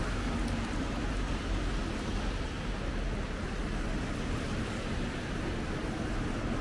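Steady city street traffic noise on rain-wet roads: a constant wash of tyres and engines with a low rumble, no single vehicle standing out.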